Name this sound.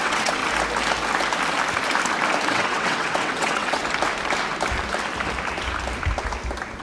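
audience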